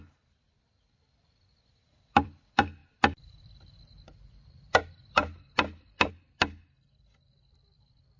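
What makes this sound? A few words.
wood chopping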